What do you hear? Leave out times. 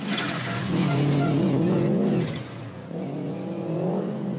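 Subaru Legacy RS Group A rally car's turbocharged flat-four boxer engine, driven hard past in several runs. Its pitch repeatedly climbs and drops as it revs and shifts, with sharp cracks between the sweeps.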